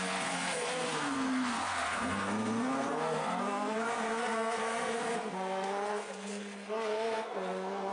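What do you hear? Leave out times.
Small front-wheel-drive rally cars' four-cylinder engines at high revs, pulling up through the gears with repeated rises in pitch.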